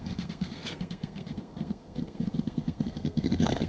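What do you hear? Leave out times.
Irregular small crunches, scrapes and rustles of movement in crusted snow and spruce boughs, with no axe blows.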